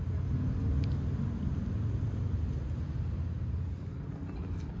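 A steady low rumble of outdoor ambience, heaviest in the bass.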